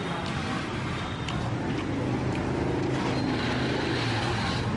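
Street traffic: a motor vehicle's engine running close by, getting louder about halfway through and then easing off.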